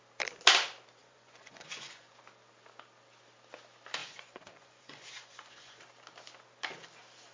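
A sheet of paper being folded and creased by hand: a few short crackles and rustles, the loudest about half a second in.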